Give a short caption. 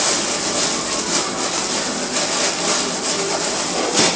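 Thin disposable plastic gloves crinkling and rustling as they are pulled on and worked over the hands, with irregular small crackles.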